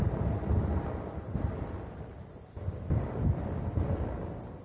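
Low rumble of military transport helicopters flying overhead in formation. It swells and eases in uneven surges, loudest around three and a half seconds in.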